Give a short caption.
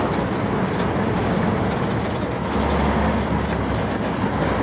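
T-55 tank's V-55 V12 diesel engine running under way while its steel tracks clatter and rattle.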